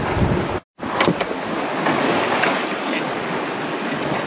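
Wind noise on the microphone and sea water splashing along a sailboat's hull, broken by a moment of silence about a second in.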